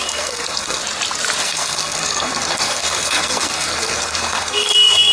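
Shallow pond water trickling and lapping as a man wades in it and works his hands through the water, with small scattered clicks. A vehicle horn sounds for about a second near the end, the loudest thing, and another horn blast is just ending at the very start.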